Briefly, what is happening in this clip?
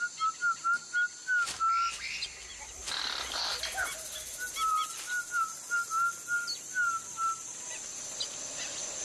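Pirahã whistled speech: a man whistles phrases of short, quick notes, each gliding a little up or down around one high pitch. The phrases come in runs.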